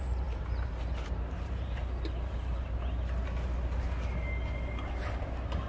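Low steady rumble of a box truck's engine running in the street, under general traffic noise with scattered light clicks.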